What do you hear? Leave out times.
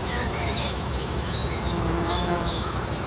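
Rural outdoor ambience.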